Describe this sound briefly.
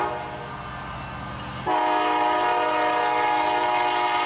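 Diesel locomotive's air horn sounding for a grade crossing as the train approaches.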